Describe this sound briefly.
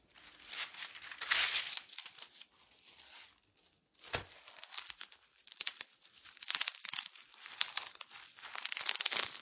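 Plastic bubble wrap crinkling and crackling in repeated short bursts as it is peeled off a set sheet of white chocolate.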